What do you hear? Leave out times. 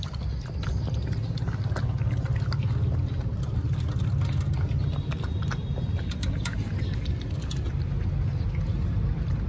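Crickets chirping in a steady rhythm over a low background rumble.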